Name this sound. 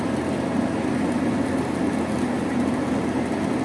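inducer motor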